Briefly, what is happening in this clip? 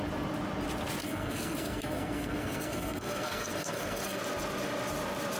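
Light rustling and small clicks of a pair of metal-frame eyeglasses being wiped clean with a tissue.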